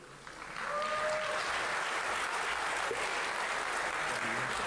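Large audience applauding, building up about half a second in and then holding steady.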